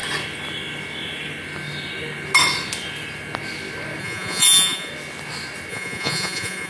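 A metal spoon clinks twice against a glass bowl while scooping paneer filling, a sharp clink about two and a half seconds in and a louder one a couple of seconds later.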